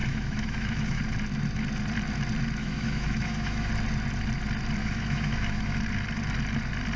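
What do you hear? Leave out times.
Sidecar motorcycle's engine running steadily as it rides along the road.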